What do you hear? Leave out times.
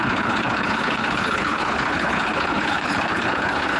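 Tractor engine running steadily at idle, an even, unbroken engine sound.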